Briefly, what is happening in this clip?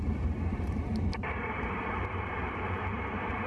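Steady hiss and crackle of 27 MHz band noise from the speaker of a President Lincoln II+ CB radio, with no station coming through clearly, over the low rumble of the car on the road.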